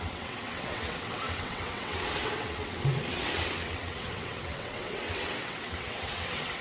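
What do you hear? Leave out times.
Electric RC drift cars running on a smooth indoor track, a steady motor whine and tyre hiss as they slide.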